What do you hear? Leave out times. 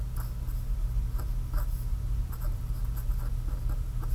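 Marker pen writing on paper: a string of short, light scratchy strokes as words are written out, over a steady low hum.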